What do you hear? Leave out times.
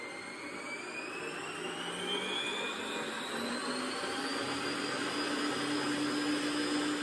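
Electric Acekool stand mixer beating egg whites at high speed, its motor running with a whine that climbs steadily in pitch as it spins up, over a whirring hiss of the whisk.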